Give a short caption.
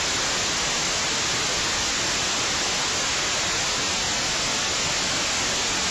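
Loud, steady static hiss with no change, covering any sound of the work on the table.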